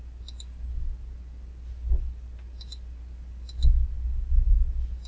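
Computer mouse clicking in quick double clicks, about five times, over near silence, with a few dull low bumps, the loudest about two-thirds of the way through.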